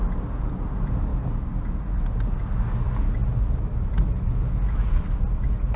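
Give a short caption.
Car driving, its steady engine and road rumble heard from inside the cabin.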